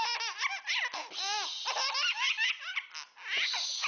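Baby laughing hard: high-pitched belly laughs in quick chopped runs, with brief pauses between them.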